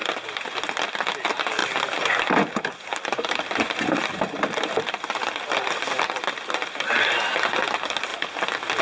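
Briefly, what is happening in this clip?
Split firewood sticks being handled and set down.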